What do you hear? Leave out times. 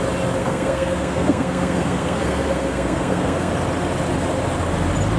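Kubota DC105X rice combine harvester running under load in soft, sticky mud: a steady engine drone mixed with the clatter of its cutting and threshing machinery.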